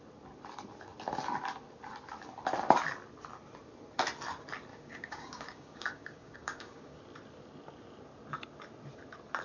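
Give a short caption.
Cavalier King Charles Spaniel nosing and tipping over small plastic cups on a carpet, with irregular light clicks and clatters of the cups and bursts of crunchy chewing as the dog eats the treats it finds.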